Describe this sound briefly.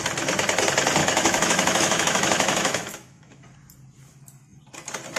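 Domestic sewing machine stitching a seam with a fast, even clatter of the needle, in three runs.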